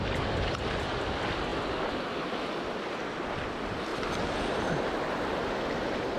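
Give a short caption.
Steady rush of ocean surf on the beach, with wind buffeting the microphone.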